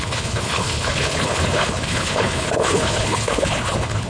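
Small children's feet wading and stomping through a wide, shallow rainwater puddle: water splashing and sloshing, with a few sharper splashes past the middle.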